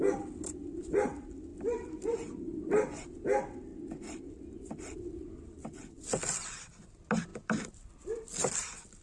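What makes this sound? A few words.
animal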